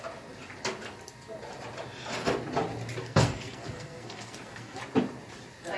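Light knocks and clicks of dental instruments and an impression tray being handled at the chair, a few scattered strokes, the loudest about three seconds in.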